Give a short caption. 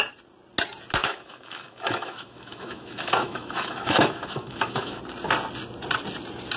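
Plastic cling film being handled and rolled around a raw sausage log, crinkling, with scattered clicks and taps on a plastic cutting board.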